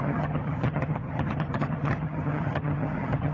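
Aerial fireworks: a rapid, irregular string of sharp pops and crackles over a steady low rumble.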